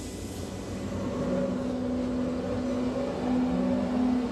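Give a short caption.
Berlin U-Bahn H-series train pulling away from the platform.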